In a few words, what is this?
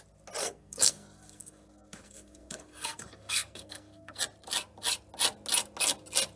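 paint scraper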